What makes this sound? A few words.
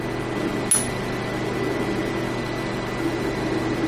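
magnet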